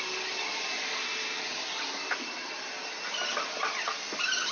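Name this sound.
vacuum cleaner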